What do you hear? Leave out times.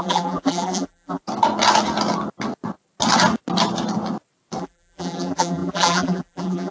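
Small scissors cutting through a sheet of paper: an irregular run of snips and paper rustling, with the sound cutting in and out between the strokes.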